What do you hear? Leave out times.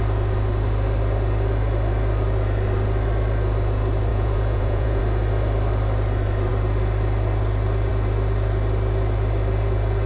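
Broderson IC-35 carry deck crane's engine running steadily, a loud, unchanging low drone, while the crane's hydraulics hoist its own front axle back up on a strap.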